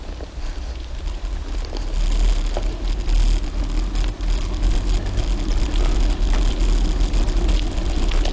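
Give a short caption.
Knocking and rattling from a handlebar-mounted camera as a Gary Fisher Tassajara mountain bike is handled.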